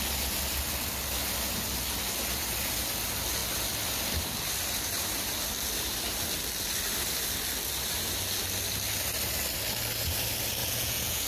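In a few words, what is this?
fountain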